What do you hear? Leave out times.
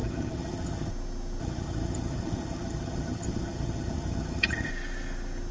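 Steady low hum of a car's engine idling, heard from inside the cabin.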